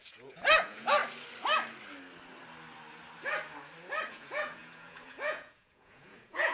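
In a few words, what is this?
dog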